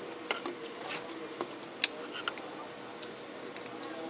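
Small clicks and taps of fingers fitting the display ribbon cable's connector into the socket on the back of a laptop LCD panel, with one sharper click about two seconds in.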